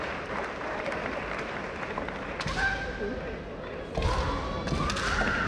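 Kendo bout: sharp clacks of bamboo shinai and a hard stamp of a foot on the wooden floor about three seconds in, then a long, high kiai shout from a fencer starting about four seconds in.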